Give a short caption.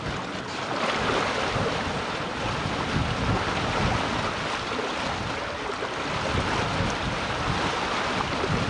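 Sea water rushing and splashing along the hull and in the wake of a sailing yacht under way in strong wind, swelling and easing in surges, with wind buffeting the microphone.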